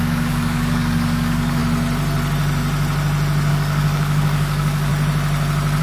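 Hyundai Verna's SOHC 12-valve four-cylinder petrol engine idling at a raised idle, its note shifting lower about two seconds in. The mechanic puts its rough running down to high-voltage leaking from the ignition coil and its socket.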